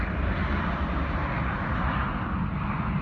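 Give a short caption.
T-tailed jet airliner taking off at full thrust.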